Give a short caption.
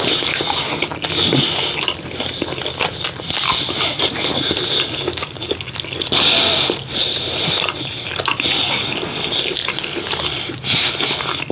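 Close-miked eating: repeated bites and chewing of pizza and chicken wings, with irregular crunches and wet mouth clicks.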